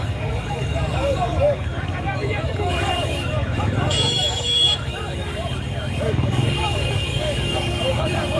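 Street demonstration: many crowd voices at once over the steady running of motorcycle and vehicle engines, with a short high tone about four seconds in.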